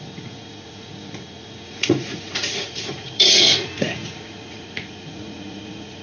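Handling noise over a faint steady hum: a sharp click about one and a half seconds in, some rustling, then a louder half-second rush of noise and a few small clicks.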